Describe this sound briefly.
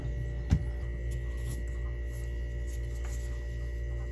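Steady low electrical hum with a few fainter higher tones.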